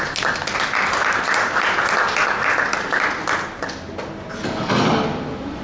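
A small group of people clapping, irregular claps a few per second that die away about three and a half seconds in.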